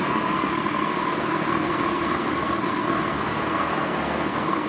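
Kawasaki Ninja ZX-14R's inline-four engine idling steadily at about 1,000 rpm.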